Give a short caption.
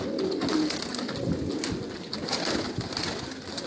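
Domestic pigeons cooing in a loft, with scattered sharp clicks in between.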